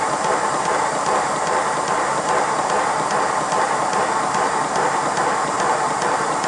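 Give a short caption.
Live-steam model of the locomotive Lion running in steam on a test stand, giving a rapid, even string of exhaust beats over a continuous hiss of steam.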